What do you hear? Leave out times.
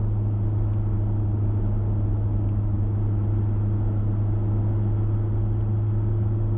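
Chevrolet V8 engine and road noise at a steady cruise, heard from inside the car: an even, unchanging low drone.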